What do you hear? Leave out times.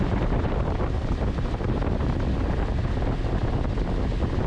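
Fishing boat's engine running steadily under way, a low even hum, with heavy wind buffeting the microphone.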